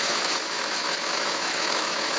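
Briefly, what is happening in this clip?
Tesla coil discharging sparks into the air.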